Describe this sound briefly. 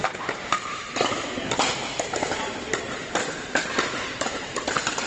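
Pickleball paddles hitting a plastic ball.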